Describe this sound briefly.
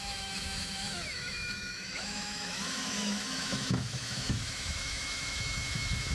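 Power drill working into soft wood.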